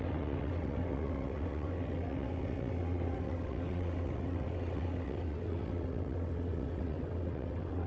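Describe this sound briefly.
Quad (ATV) engine running steadily while riding along a gravel road, with a loud low hum and a rough noise over it.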